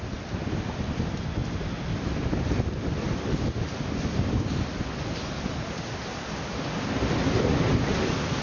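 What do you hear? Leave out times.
Typhoon eyewall wind blowing with heavy driven rain.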